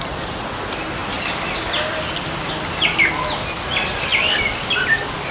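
Small birds chirping: a string of short, quick chirps starting about a second in, over a steady low hiss of outdoor background noise.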